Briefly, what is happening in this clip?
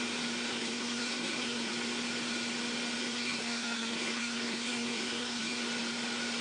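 Countertop blender motor running as it blends a drink.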